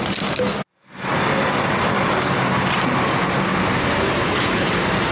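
Steady street traffic noise with a low engine hum, broken by a brief dropout about half a second in.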